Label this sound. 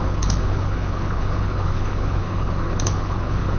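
mouse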